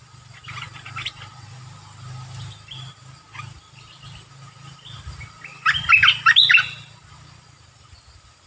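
Stripe-throated bulbul calling: faint scattered chirps, then a loud burst of several quick notes about six seconds in.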